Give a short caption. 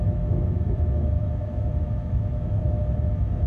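Bombardier Traxx class 186 electric locomotive running light at slow speed, heard from the cab.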